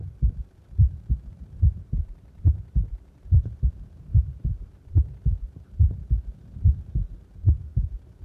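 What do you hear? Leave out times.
Human heart beating at rest.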